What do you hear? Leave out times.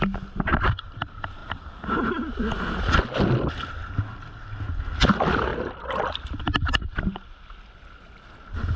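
Seawater splashing and rushing against a mouth-mounted action camera as a surfer paddles and rides through small breaking surf, with wind noise on the microphone and a thin steady high tone underneath.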